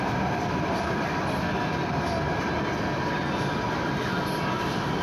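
São Paulo Metro Line 5 train running, heard from inside the car: a steady rumble of wheels and running gear with a faint steady tone above it.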